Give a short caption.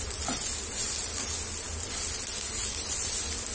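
Black plastic spatula stirring grated fresh coconut with sugar, poppy seeds and semolina in a hot nonstick frying pan: a continuous scratchy rustling hiss with faint clicks, over a low steady hum.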